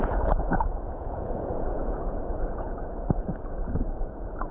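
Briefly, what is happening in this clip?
Mountain trout creek rushing over rocks.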